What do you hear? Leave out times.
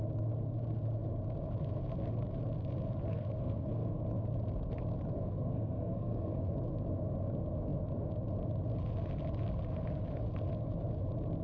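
Bicycle riding along a track: a steady loud rumble of wind and tyres, with many small rattles and clicks.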